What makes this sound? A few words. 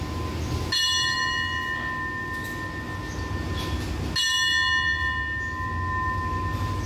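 station bell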